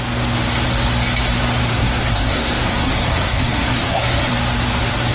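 Jaggery syrup with grated coconut boiling down in a frying pan: a faint, steady bubbling hiss with a couple of small clicks. The syrup is at a full boil, thickening as it reduces.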